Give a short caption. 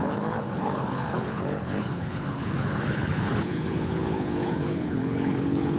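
Engines of off-road side-by-sides and ATVs running and revving, their pitch rising and falling, with the engine sound changing abruptly several times.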